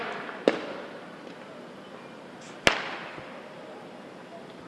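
Two sharp bangs of tear gas canisters being fired from a riot police vehicle, about two seconds apart, the second trailing off in an echo along the street.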